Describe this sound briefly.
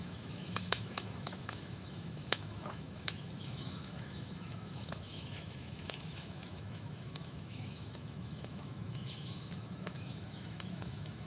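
Small wood fire under a flat cooking stone, crackling with irregular sharp clicks and snaps, mixed with taps as an egg is knocked with a knife and cracked open over the stone.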